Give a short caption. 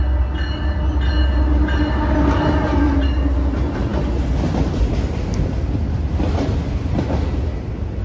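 A train passing: a steady low rumble of locomotives and rolling cars.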